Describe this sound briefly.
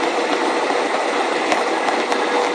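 Steady cabin noise of a jet airliner on approach with its flaps extended: engine and airflow rushing, with a steady droning tone underneath and a few faint clicks.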